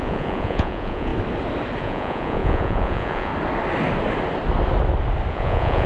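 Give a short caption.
Wind buffeting the microphone in gusts over the steady wash of surf.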